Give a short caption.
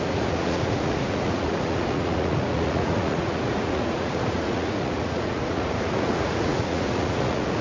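Ocean surf breaking and washing ashore, a steady rushing noise.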